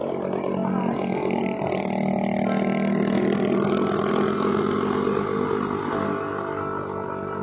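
Yamaha NMAX 155 scooter's single-cylinder engine running as it rides along, getting louder in the middle and easing off near the end.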